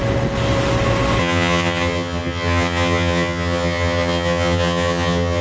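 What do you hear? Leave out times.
Airbus A330's twin turbofan engines running at low taxi power with a steady whine over a low rumble, as the airliner turns to line up on the runway. Wind noise on the microphone.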